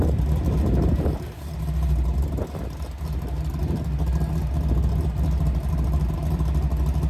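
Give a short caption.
Small-tire Camaro drag car's engine running at a loud, steady idle.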